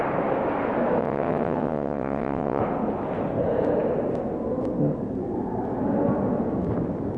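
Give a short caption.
Audience applauding.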